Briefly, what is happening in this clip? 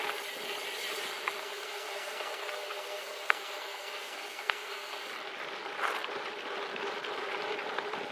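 Gravel bike rolling fast downhill on a packed dirt road: steady tyre rumble and wind rush.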